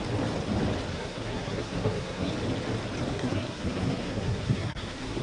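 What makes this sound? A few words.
thunderstorm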